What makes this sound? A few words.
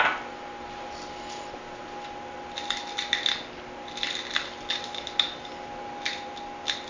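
pepper mill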